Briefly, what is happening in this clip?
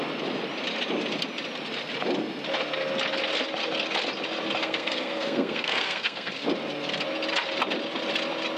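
Volvo 940 rally car's engine heard from inside the cabin, setting off from the stage start and accelerating hard.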